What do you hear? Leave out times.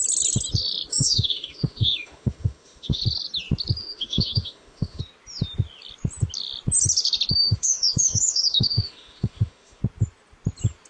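Added soundtrack: a steady, evenly spaced low pulse like a heartbeat, with bursts of high bird chirping and twittering that come and go over it.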